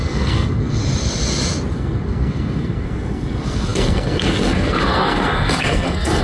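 Steady low rumble of wind and surf, then from about four seconds in a run of clicks and knocks from fishing tackle being handled, with two sharp knocks, the loudest sounds, near the end.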